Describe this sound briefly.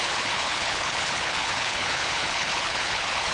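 HO-scale model freight train rolling past on its track: a steady, dense rattle of many small wheels and cars on the rails.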